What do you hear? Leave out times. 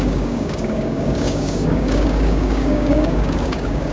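A Kia 4x4 SUV's engine pulling slowly over rough sand and rock, heard from inside the cabin, its note rising and falling with the throttle over a low rumble of the drive.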